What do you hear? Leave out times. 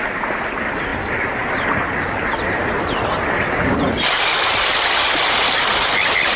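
Water splashing and lapping against shore rocks as spot-necked otters move into the water.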